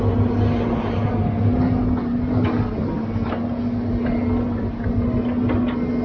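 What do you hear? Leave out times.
Diesel engine and hydraulics of a tracked John Deere log loader working, a steady hum that shifts slightly in pitch as the boom moves, with scattered clunks and knocks as the Rotobec grapple handles logs and sets them on the log truck.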